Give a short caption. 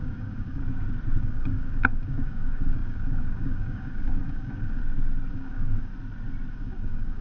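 Iveco Daily 4x4's diesel engine pulling the truck slowly up a rough, rocky track, heard as a low, uneven rumble. A few sharp knocks from the truck jolting over rocks come through.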